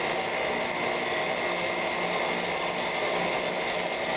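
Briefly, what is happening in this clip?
Electric stand mixer running steadily with a constant whine, its beaters churning cake batter in a glass bowl. A spatula scrapes and clinks now and then against the glass.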